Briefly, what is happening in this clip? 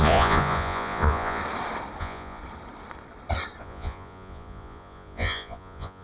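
Strong wind buffeting an action camera's microphone at the water's edge.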